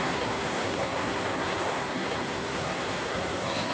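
CSX freight train of autorack cars rolling past, steady rumble and rush of steel wheels on the rails, with a few brief high squeaks near the end.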